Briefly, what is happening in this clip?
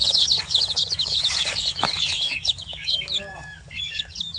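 A brood of young chicken chicks peeping continuously, many high-pitched cheeps overlapping.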